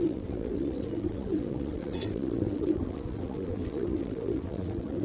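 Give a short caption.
Pigeons cooing together, a steady overlapping chorus of low, wavering coos.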